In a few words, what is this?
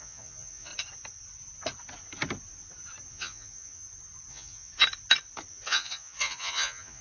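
rooster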